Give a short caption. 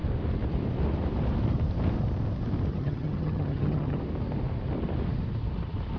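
Airflow buffeting the microphone of a pilot-mounted camera during a parascending glide: a steady, low rumbling wind noise.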